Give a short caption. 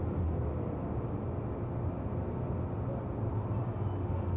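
MTR M-Train electric multiple unit running in an underground tunnel, heard from inside the carriage: a steady rumble of wheels on rail with a constant hum.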